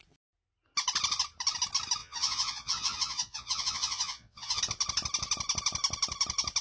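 A toy ball sounding a fast, pulsing high squeak, many pulses a second, with a few brief breaks.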